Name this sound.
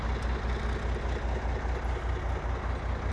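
dump truck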